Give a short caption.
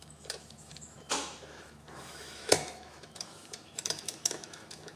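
Scattered metal clicks and clinks as a slide hammer is fitted and screwed onto a blind bearing puller.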